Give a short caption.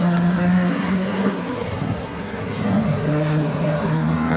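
Heavy Scania trucks' diesel engines accelerating and driving past one after another. The engine note climbs and drops back several times as they change gear.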